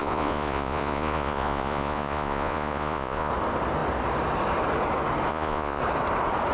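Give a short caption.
Steady rush of road traffic from the road below, mixed with wind on the microphone of a moving bicycle, with a faint low engine hum in the mix.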